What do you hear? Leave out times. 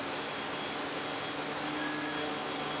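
Industrial robot arm with a cutting spindle carving a foam block: a steady motor hum throughout.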